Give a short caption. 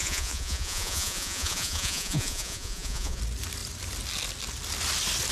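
Rustling and crackling of dry leaves and a trap's cover bag being handled, over wind rumbling on the microphone.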